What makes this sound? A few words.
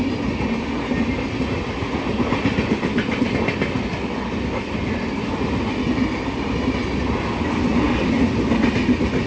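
passenger train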